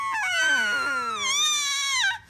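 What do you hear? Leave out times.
Babies squealing and laughing in high-pitched, rising and falling bursts.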